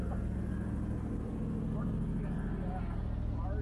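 Steady low rumble of an idling vehicle engine, with faint scraps of conversation over it.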